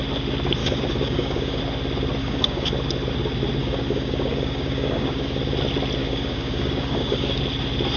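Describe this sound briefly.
Sailboat's engine running at a steady speed under way, an even low drone with no change in pitch.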